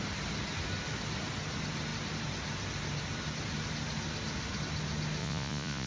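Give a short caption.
Paper machine running at production speed (80 gsm paper at 810 m/min).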